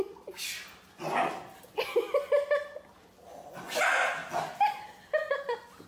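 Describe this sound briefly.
Dog vocalising.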